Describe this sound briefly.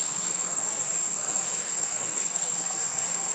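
Steady insect chorus, crickets or cicadas, holding one constant high whine over an even background hiss, with a couple of faint ticks.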